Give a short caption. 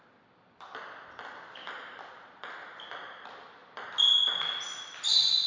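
A table tennis ball being struck by paddles and bouncing on the table in several short rallies: quick runs of sharp pings and clicks, broken by pauses between points.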